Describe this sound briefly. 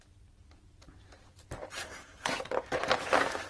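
Box cutter slitting the packing tape on a small cardboard box.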